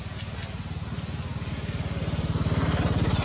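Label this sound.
vehicle engine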